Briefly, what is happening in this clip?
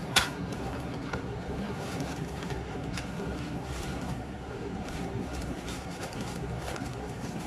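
Clear zip-top plastic bag crinkling and rustling as supplies are handled and taken out.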